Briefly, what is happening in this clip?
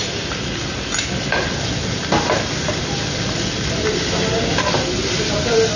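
Chopped onion, spring onion and tomato sizzling steadily in a hot frying pan, stirred with a metal ladle that scrapes and clacks against the pan in short strokes.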